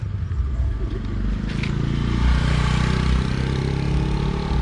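Two small motorcycles riding up the road and passing close by, their engine sound swelling to its loudest a couple of seconds in and staying up after that.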